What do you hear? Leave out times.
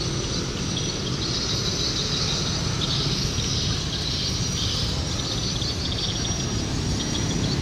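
Street traffic ambience: motorbike engines and passing vehicles rumble steadily, with a continuous chorus of high chirping above them.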